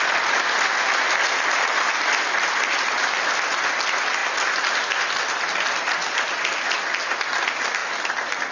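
Audience applauding: a dense, steady mass of clapping that thins slightly toward the end and stops abruptly.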